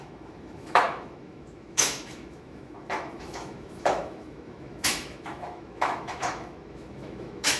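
Hard objects being knocked and set down during battery replacement work: a string of sharp clacks about once a second, a few in quick pairs.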